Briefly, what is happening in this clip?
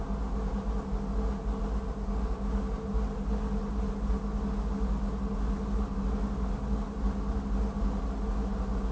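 Diesel locomotive engine idling, a steady buzzing hum heard from inside the cab.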